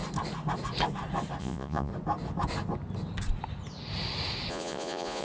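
Fingers rubbing vinyl wrap film smooth onto a car door handle: a quick run of short scratchy rubs, about four or five a second, over a low rumble that cuts off suddenly near the end.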